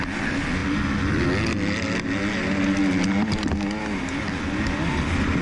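Motocross bike engines at race pace, heard from the rider's helmet: the bike's own engine runs hard, its pitch rising and falling with the throttle, with other race bikes close ahead. The sound drops out briefly near the end.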